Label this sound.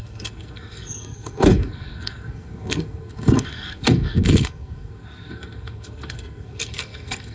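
car door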